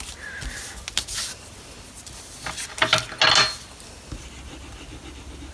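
Cardstock pieces being handled and set down on a craft mat, with small taps and paper rustles. A short, louder rustle and knock comes a little past halfway.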